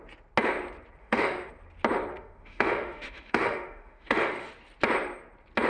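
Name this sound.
hammer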